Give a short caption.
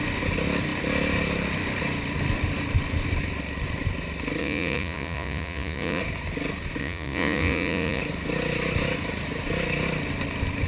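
Yamaha YZ450F single-cylinder four-stroke dirt bike engine revving up and backing off again and again as the throttle is worked over rough trail. The bike rattles throughout, with a sharp knock now and then from hitting rocks and roots.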